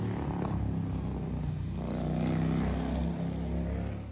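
A motor vehicle's engine running with a low, steady drone that builds to its loudest about two and a half seconds in, then eases off.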